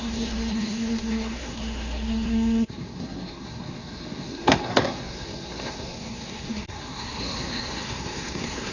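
N scale model diesel locomotives running on layout track: a steady low motor hum over a hiss-like rush. The sound breaks off abruptly twice and resumes at a slightly different pitch, with two sharp clicks a little after four seconds in.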